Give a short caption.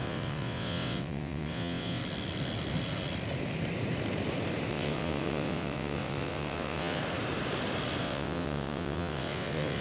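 Big-game fishing reel's drag and ratchet giving line in several short bursts of high-pitched whine as a hooked shark pulls against it, over a steady wash of surf.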